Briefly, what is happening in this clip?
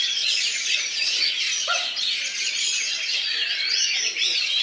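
Many caged oriental magpie-robins singing at once: a dense, unbroken chorus of quick, overlapping warbling phrases, with faint voices of people underneath.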